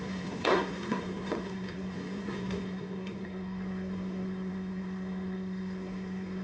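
Handling noises on a paper-covered examination table: one sharp knock about half a second in, then a few lighter clicks, over a steady low electrical hum.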